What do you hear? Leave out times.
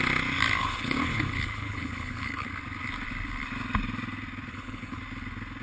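ATV (quad) engine running hard around a dirt track, heard from a helmet-mounted camera. For about the first two-thirds it is softer and uneven.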